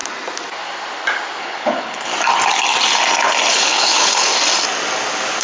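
Milk poured into a glass measuring cup, a steady liquid pour lasting about two and a half seconds, after a few light clicks and taps.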